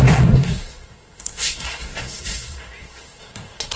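Trading cards being slid by hand across the tabletop break mat: a low rubbing slide in the first second, then a few faint taps and handling clicks as the cards are set down.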